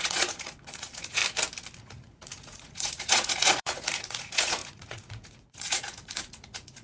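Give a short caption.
Foil trading-card pack wrappers being torn open and crinkled, one pack after another, in repeated bursts with short lulls between. There are two brief moments of dead silence.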